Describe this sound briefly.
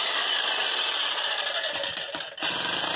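Corded electric jackhammer chiselling into the concrete footing around a steel fence-post bracket.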